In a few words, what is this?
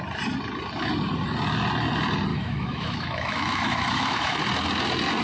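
tractor engine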